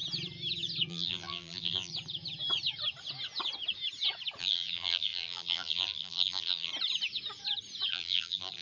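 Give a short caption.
A chicken flock in a yard: a dense, continuous chorus of short high chirps with scattered lower clucks.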